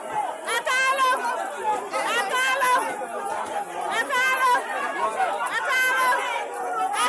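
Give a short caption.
A crowd of people shouting and yelling over one another, with many loud high cries.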